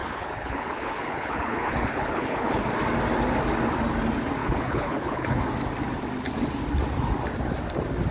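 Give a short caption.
Street traffic.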